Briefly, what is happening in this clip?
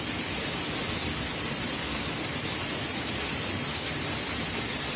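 Steady, unbroken rush of a narrow waterfall falling down a rock face and splashing into a pool.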